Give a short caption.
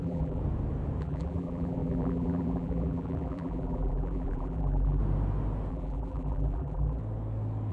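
Single piston-engine Rockwell Commander light aircraft flying overhead.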